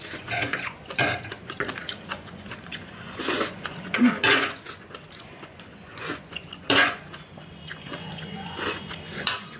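Steel fork and knife scraping and clinking against a dark baking tray at irregular moments as the last bits of food are gathered up.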